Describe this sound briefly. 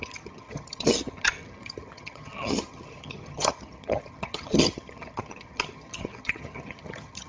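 Close-miked eating sounds of someone chewing pork and rice: a steady run of wet chewing clicks and smacks.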